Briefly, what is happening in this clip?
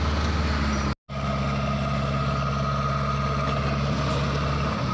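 Caterpillar D3 crawler dozer's diesel engine running steadily as the dozer moves along.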